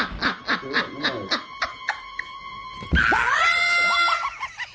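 A woman laughing in quick, breathy pulses, then, just past halfway, a parrot's loud, sliding screech.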